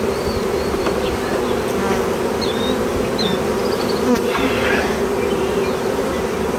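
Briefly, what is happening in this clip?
Honeybees buzzing around an opened hive, a dense steady drone, with several sharp knocks as wooden frames and a metal hive tool strike the hive boxes.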